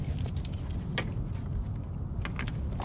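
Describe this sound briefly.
Small metal fishing tackle (wire leader, snaps and gaff hardware) clicking and clinking as it is handled, in scattered sharp clicks over a steady low rumble.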